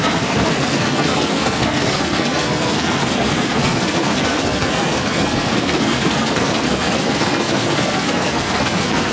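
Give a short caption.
Waterfall: a steady, even rush of falling water that holds the same level throughout.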